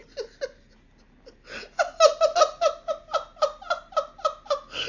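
A man laughing uncontrollably. A few faint breathy huffs and a brief near-silent pause come first. From about two seconds in comes a long run of rapid, high-pitched laugh pulses, about five a second.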